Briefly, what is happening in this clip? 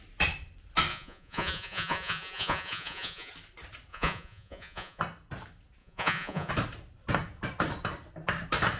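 Cleavers chopping mutton.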